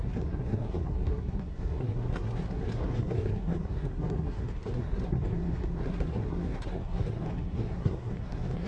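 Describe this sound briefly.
Wind buffeting the microphone of a cyclocross bike racing over rough ground, with the rattle and clatter of the bike over bumps.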